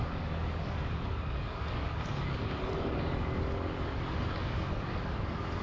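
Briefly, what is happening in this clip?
Honda Zoomer-X scooter's small single-cylinder engine running steadily under way, with road and traffic noise around it; its pitch rises and falls now and then with the throttle.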